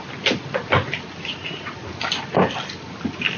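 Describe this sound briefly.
Handling noise from a white leather bag strap and its hardware being fitted by hand: scattered light clicks and knocks over soft rustling.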